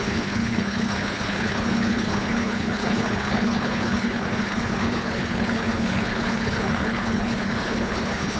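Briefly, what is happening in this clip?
DJI F450 quadcopter's motors and propellers droning steadily, heard from the camera mounted on the craft itself.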